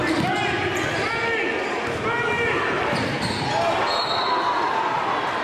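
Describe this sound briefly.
Basketball dribbled on a gym's hardwood floor.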